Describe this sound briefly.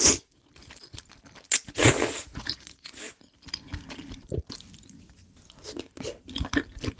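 Close-miked eating sounds of a person eating spicy noodle soup.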